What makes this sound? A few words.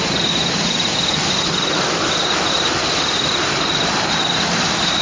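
insect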